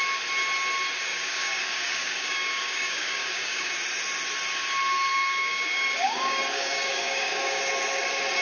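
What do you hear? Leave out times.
CNC router spindle running at high speed, its cutter carving relief scrollwork into a wooden panel: a steady high whine over a hiss.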